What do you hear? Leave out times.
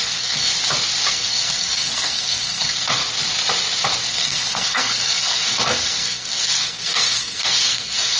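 Meat sizzling as it is stir-fried in a pan, with fat cooking out of it: a steady frying hiss broken by irregular sharp clacks of a cooking utensil against the pan.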